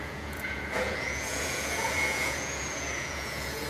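Fine-toothed wooden comb being drawn through long, oiled hair over a steady low hum. From about half a second in, a faint high whistle rises and then slowly falls away.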